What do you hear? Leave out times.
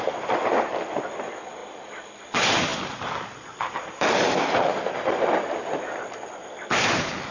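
Five-ball Roman candles firing one shot after another. Each shot is a launch pop.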